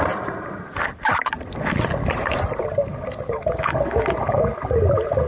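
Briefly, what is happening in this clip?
Water sloshing and gurgling around a camera at the sea surface and under it, with a burble of quick wavering bubbling noises.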